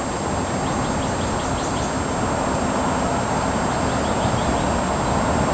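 Steady outdoor background hiss with a faint, continuous high tone. About a second in comes a quick run of five or six high chirps from a small creature, repeated more faintly near four seconds.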